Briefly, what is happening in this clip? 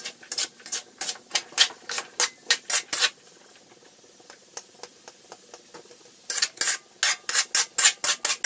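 Metal spatula scraping and clinking against an aluminium wok as diced squash is stirred and sautéed, with frying sizzle beneath.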